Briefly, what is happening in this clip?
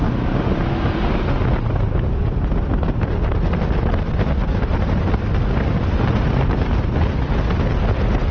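Wind buffeting an outside-mounted microphone on a moving VW Beetle, mixed with road and tyre noise. It starts and stops abruptly.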